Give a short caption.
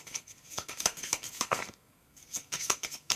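A deck of oracle cards being shuffled by hand: a rapid run of crisp card-on-card clicks.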